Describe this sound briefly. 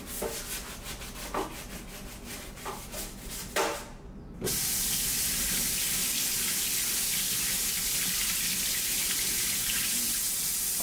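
Scrubbing strokes in a stainless steel kitchen sink.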